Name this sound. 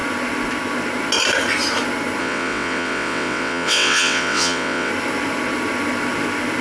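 spoon and pot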